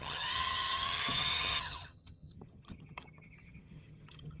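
Electric fishing reel's motor winding in: a whine that rises in pitch as it spins up and holds steady. A loud high beep sounds, the whine falls away, and both stop suddenly about two and a half seconds in. Faint clicks and knocks follow.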